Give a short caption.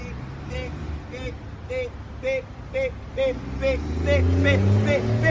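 A man's voice imitating a car's reversing-sensor beeps.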